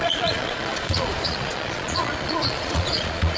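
Basketball being dribbled on a hardwood court, with short thuds and clicks over a steady murmur from the arena crowd.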